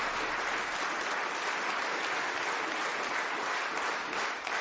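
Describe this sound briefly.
Audience applauding.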